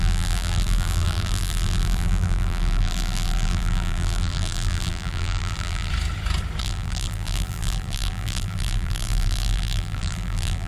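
Diesel engines of a backhoe loader and a tractor running with a steady low drone, joined about halfway through by a rhythmic clatter of roughly three beats a second.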